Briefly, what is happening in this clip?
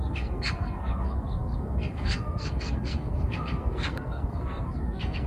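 A large flock of migrating birds flying over in long V-formation lines, calling again and again in many short overlapping calls. A steady low rumble of wind on the microphone runs underneath.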